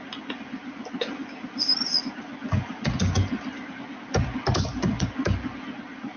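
Typing on a computer keyboard: irregular keystrokes in short runs.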